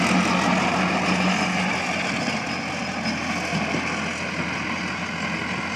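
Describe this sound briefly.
Powertrac Euro 55 tractor's diesel engine running under load as it pulls a rotary tiller through the soil, a steady drone.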